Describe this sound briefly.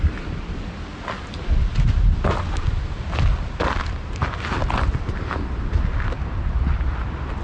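Footsteps on dirt ground and the rustle of a handheld camera being carried.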